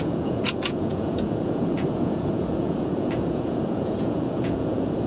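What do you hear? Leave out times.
Steady in-flight cabin noise of a Boeing 787-9 airliner, a constant rumble and rush.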